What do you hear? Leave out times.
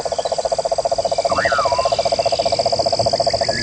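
Nature ambience of frogs and insects calling: a rapid pulsing trill.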